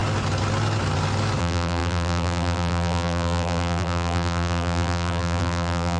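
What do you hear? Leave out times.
Drag boat's exposed racing V8 engine running on the trailer.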